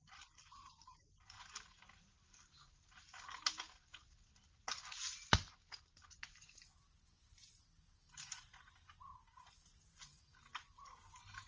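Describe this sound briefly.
Irregular rustling and scraping of someone climbing a coconut palm.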